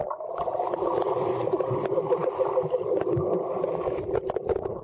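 Underwater sound through a submerged camera: a dense, muffled bubbling rush of moving water around a swimmer, with the high end cut off.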